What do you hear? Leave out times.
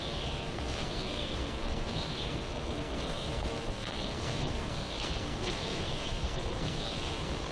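Woodland creek ambience.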